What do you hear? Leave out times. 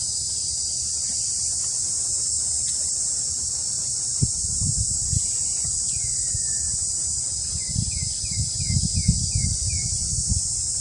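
A steady, high-pitched chorus of insects that runs without a break.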